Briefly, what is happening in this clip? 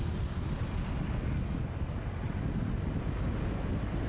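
Steady wind buffeting on an action camera's microphone mounted on a moving car, with low road and tyre rumble.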